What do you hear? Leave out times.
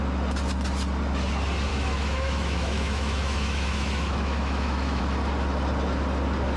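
Circle sawmill machinery running with a steady, loud low drone.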